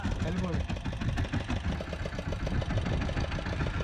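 Fishing boat's engine running steadily at low revs, a continuous low rumble of rapid, even pulses, with brief voices over it in the first second.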